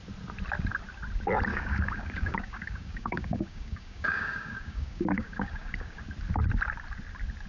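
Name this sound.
river water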